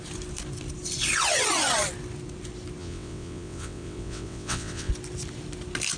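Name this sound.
tape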